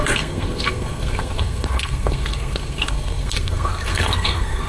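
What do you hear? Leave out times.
Close-up chewing and mouth sounds of a person eating fried noodles, with scattered sharp clicks.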